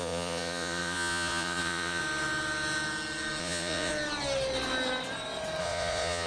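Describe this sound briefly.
Radio-controlled model helicopter flying, its rotor and drive giving a steady, loud whine of several pitches.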